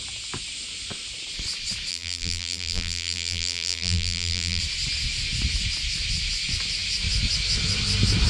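Cicadas buzzing steadily, with a louder pulsing high drone joining about one and a half seconds in. Footsteps on stone steps sound about every half second near the start, and a low rumble grows in the second half.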